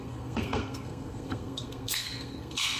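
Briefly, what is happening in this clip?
A soda can being opened.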